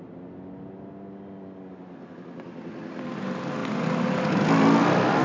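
Motor scooter engines approaching and passing, a steady engine note that grows louder over the second half and peaks near the end, its pitch bending as they go by.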